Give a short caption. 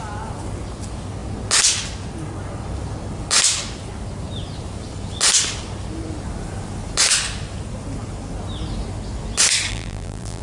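Tokyo Marui HK45 gas blowback airsoft pistol, charged with Puff Dino gas, firing slow aimed single shots.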